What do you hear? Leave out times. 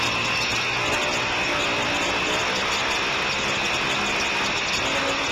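Motorcycle engine running hard, its pitch rising and falling as the revs change through gears and corners, under heavy wind rush on the onboard microphone.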